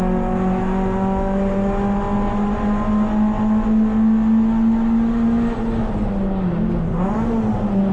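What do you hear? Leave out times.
Race car engine heard from inside the cabin while lapping on track, running hard with a steady note.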